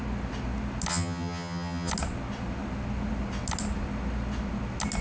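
Computer clicks while working at a desk: about four sharp, separate clicks roughly a second apart, over a low steady hum.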